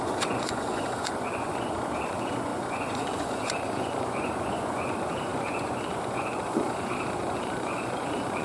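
Steady outdoor background rumble with a small animal chirping evenly, a short high chirp about twice a second. A few sharp clicks come in the first few seconds.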